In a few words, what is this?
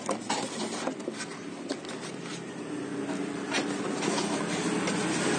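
wiring connector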